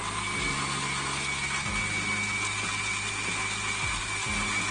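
Electric kitchen blender running steadily, its blades churning muskmelon chunks, ice and water into juice. A steady high whine sits over the motor noise from about a second in.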